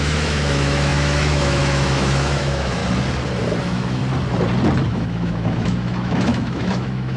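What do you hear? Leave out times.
Army Land Rover Perentie four-wheel drive driving on a rough dirt track: its diesel engine running steadily, the pitch shifting up and down with speed, over tyre and gravel noise.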